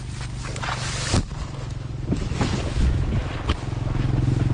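A small engine running steadily, its hum getting louder about four seconds in, over rustling and sharp snaps of tall grass and plants being pushed through on foot.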